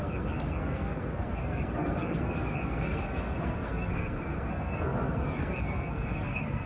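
Outdoor ambience: a steady low rumble of wind with birds calling continuously in a high, wavering chorus.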